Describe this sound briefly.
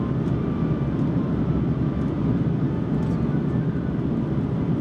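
Airbus A330 cabin noise in flight, heard from inside at a window seat: the jet engines and rushing air make a steady, even rumble, heaviest in the low end.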